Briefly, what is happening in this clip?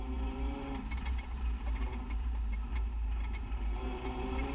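Side-by-side UTV engine running under a heavy low rumble while driving over rough ground.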